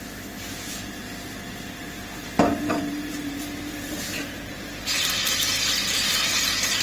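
Cooking oil poured from a plastic jug into a large aluminium pot. A little under two and a half seconds in, a single knock on the pot rings on briefly. From about four and a half seconds in, a steady hiss starts as the oil begins to sizzle in the hot pot.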